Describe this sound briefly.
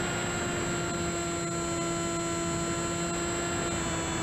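Electric motor and propeller of an FMS Red Dragonfly RC plane whining steadily, heard through an onboard action camera over a hiss of rushing air.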